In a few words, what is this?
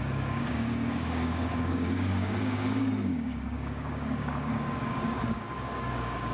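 car engine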